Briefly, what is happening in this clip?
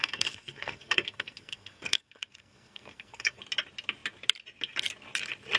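Dense, irregular underwater crackling: a continuous scatter of sharp clicks and ticks that swells and fades in clusters.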